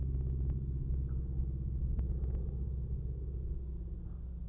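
North American T-6 Texan's Pratt & Whitney R-1340 radial engine droning overhead, a steady, loud engine note that slowly fades as the plane moves away.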